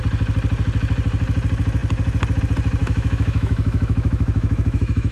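Quad bike (ATV) engine idling with a quick, even putter that stays steady throughout.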